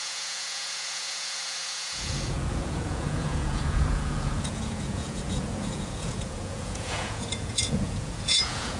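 Small brass lure blade held against a spinning sanding disc: a steady grinding hiss for about the first two seconds, cutting off suddenly. Then quiet handling of the brass piece, with two sharp metallic clicks near the end, the second the loudest.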